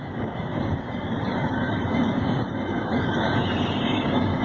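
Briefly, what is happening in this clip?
DF7G-C diesel shunting locomotive running and drawing closer along the track.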